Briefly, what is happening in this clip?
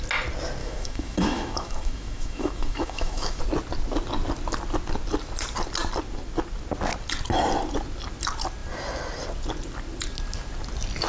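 A person chewing and crunching food close to a clip-on microphone, fresh lettuce and cucumber eaten with steamed chicken, as many small crisp clicks.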